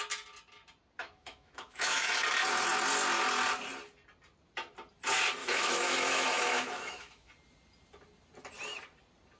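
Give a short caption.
Cordless power tool run in four separate bursts.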